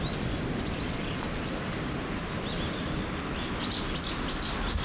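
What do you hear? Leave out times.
Steady outdoor background noise of traffic and the city, with small birds chirping now and then.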